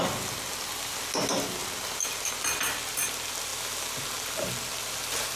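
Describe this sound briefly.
Chicken, mushrooms and peppers sizzling steadily in a hot skillet.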